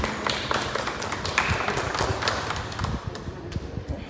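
A small group of people clapping: a round of irregular, overlapping claps that thins out near the end.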